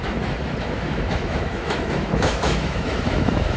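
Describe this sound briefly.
Subway train running into a station alongside the platform.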